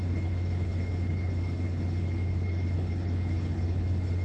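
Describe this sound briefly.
Offshore platform machinery running: a steady, unbroken deep drone with a thin constant high whine above it.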